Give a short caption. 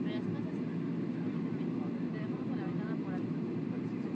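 Steady low roar of an airliner cabin in flight: engine and airflow noise heard from a window seat, with faint passenger voices underneath.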